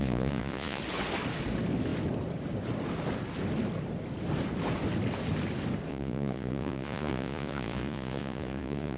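Water rushing and splashing along the hull of a sailing yacht under way in choppy water, with wind buffeting the microphone; the hiss swells and eases irregularly.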